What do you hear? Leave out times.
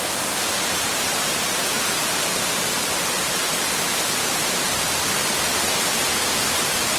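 A mountain creek tumbling over rocks in small whitewater cascades, a steady rushing noise that doesn't let up.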